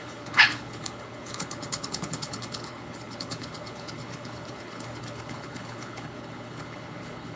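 Small screw fasteners on a metal gauge mounting bracket being threaded and turned by hand: a single click about half a second in, then a quick run of fine metallic ticks for about a second, over a low steady hum.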